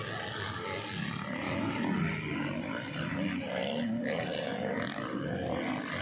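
Several motocross bikes racing through a corner, their engines revving up and down at different pitches, overlapping one another.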